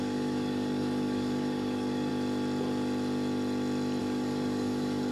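Hot air rework station's air pump running with a steady, even hum made up of several pitched tones.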